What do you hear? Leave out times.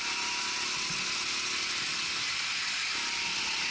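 Rental go-kart engine running hard, its pitch rising and falling as the kart speeds up and slows through corners, over steady rushing noise.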